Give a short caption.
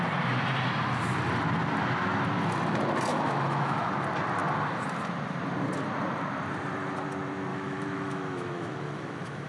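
Steady outdoor background noise, a hiss and rumble like distant traffic, with scattered faint clicks and scrapes of small knives peeling an onion and potatoes by hand.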